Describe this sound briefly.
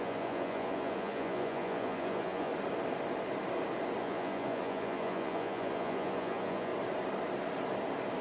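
Film projector running: a steady mechanical whir over even hiss, with a constant high whine.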